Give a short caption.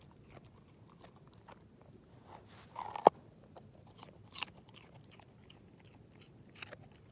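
English Setter chewing a raw carrot: irregular wet crunches and bites, with a few much louder crunches scattered through.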